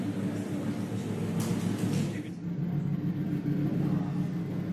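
Low, steady droning hum made of several held tones, with a brief hiss about two seconds in.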